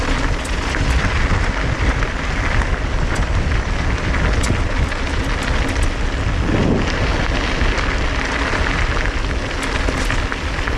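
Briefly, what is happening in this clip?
Wind rushing over the microphone of a camera on a mountain bike descending at speed, heard as a steady, loud, dense rumble, with scattered clicks and rattles from the bike over the rough road.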